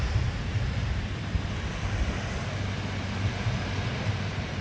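Strong wind buffeting the microphone: a steady low rumble with a hiss above it.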